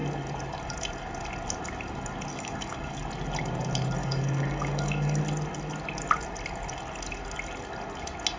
Stalos, Crete, hotel pool
hotel pool water system
Stalos, Greece